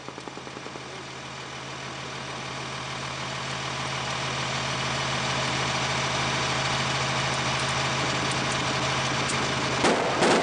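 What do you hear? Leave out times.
A belt-fed machine gun firing bursts.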